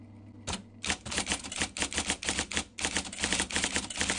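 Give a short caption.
IBM Selectric electric typewriter running, its motor giving a steady hum.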